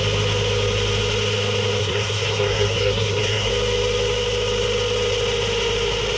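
Steady drone of electric guitar feedback through stage amplifiers, a held low hum under a higher ringing tone; the low hum drops away near the end.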